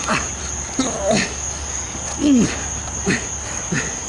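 Short, falling grunts of effort from two men grappling and striking on the ground, about one a second, the loudest about halfway through, over the steady high chirring of crickets.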